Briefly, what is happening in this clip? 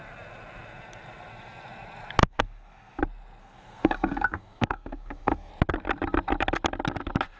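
Sound picked up by a GoPro in its waterproof housing: a steady hiss.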